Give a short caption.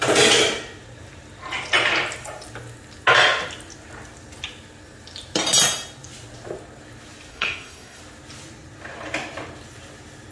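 Kitchen dishes and utensils clinking and knocking: a metal spoon against a glass mixing bowl, and small glass dishes being handled and set down.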